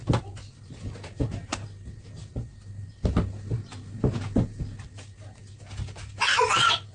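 Scattered light knocks and taps from handling a plastic bottle, a spatula and a bowl of whipped cream on a table while layering a sponge cake. About six and a half seconds in comes a brief, louder sound of unclear source.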